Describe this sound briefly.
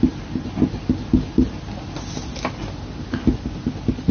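Colour pencil stroking on hot-press watercolour paper.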